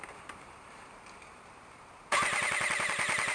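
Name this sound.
airsoft gun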